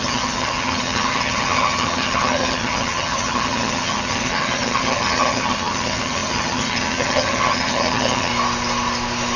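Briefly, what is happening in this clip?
Mini lathe running steadily while turning a bronze workpiece: a constant motor and gear hum with an uneven, scratchy hiss of the tool cutting over it.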